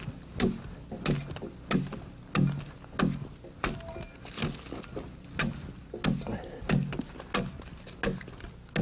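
Broad axe hewing a scored log, chopping slabs of wood off down to the line. A steady run of easy chops, about three every two seconds, each a sharp knock into the wood.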